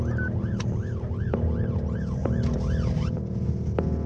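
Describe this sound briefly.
Police car siren on a fast yelp.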